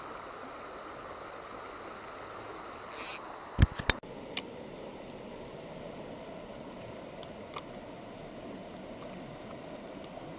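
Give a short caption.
River water flowing and rushing steadily.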